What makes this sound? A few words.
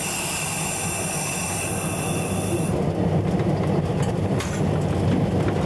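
locomotive wheels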